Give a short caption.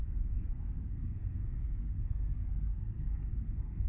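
Steady low rumble on the deck of the ferry MV Armorique as it sails out of port. The level stays even throughout, with only faint scattered higher sounds over it.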